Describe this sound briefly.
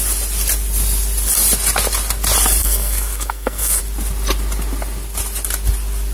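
A sheet of paper being folded by hand into a paper airplane: irregular crackles, rustles and scrapes as the folds are pressed and creased against the table.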